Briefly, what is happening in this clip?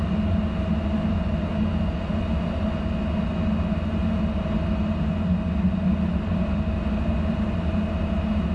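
Steady low drone of the diesel machinery on a passing tug-pushed cement barge, with an even hum and a faint high whine over it.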